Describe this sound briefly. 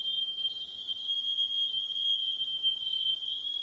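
Voyager 2 Plasma Wave Science recording of Jupiter's magnetosphere played as audio.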